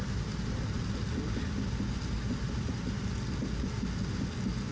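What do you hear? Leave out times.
Steady low rumble of engine and airflow noise inside the cabin of a Boeing 787-9 airliner descending toward landing.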